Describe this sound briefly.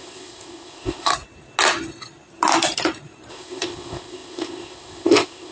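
Close-miked chewing of a brittle white chunk.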